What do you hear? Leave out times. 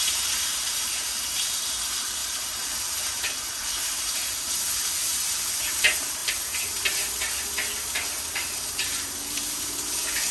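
Ribeye steak sizzling on a hot Blackstone flat-top griddle, with many sharp clicks of a knife striking the steel surface as the steak is cut into pieces.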